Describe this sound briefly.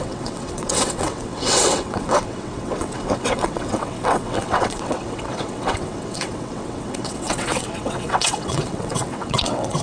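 Close-miked eating of instant yakisoba noodles: noodles slurped in from chopsticks in several longer rushes, between them a steady run of wet chewing and lip-smacking clicks.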